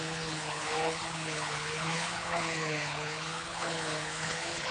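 Electric finishing (sheet) sander with 100-grit emery paper running on an old vengai wood door: a steady motor hum that wavers slightly in pitch, over the hiss of the abrasive on the wood.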